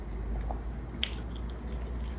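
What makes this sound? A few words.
chewing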